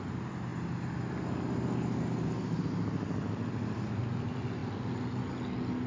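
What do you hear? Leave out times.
Cars and trucks driving past on a street.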